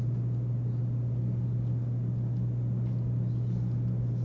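Steady low hum of room background noise, unchanging, with a few faint ticks.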